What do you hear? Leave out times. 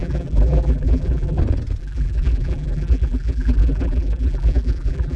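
Wind buffeting the microphone of a handlebar-mounted camera on a bike ridden up a dirt trail: a loud, steady low rumble that flutters unevenly, with knocks and rattle from the tyres on the rough track.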